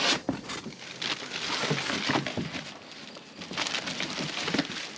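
Cardboard box being opened by hand and a plastic-wrapped seat pulled out: cardboard flaps scraping and the plastic wrap crinkling in irregular rustles.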